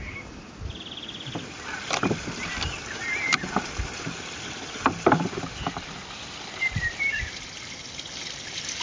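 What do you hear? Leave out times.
Water pouring steadily over a stone ledge as bunches of fresh herbs are rinsed in the flow.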